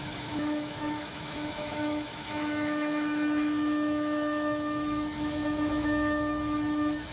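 CNC router spindle whining at a steady high pitch as its bit carves relief patterns into a wooden panel, over a constant hiss of cutting. The whine breaks off briefly several times, mostly near the start and again near the end.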